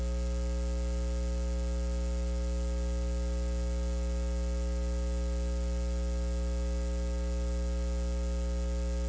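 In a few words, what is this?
mains hum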